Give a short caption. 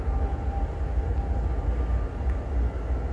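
Low, uneven rumble of background noise with no distinct event in it.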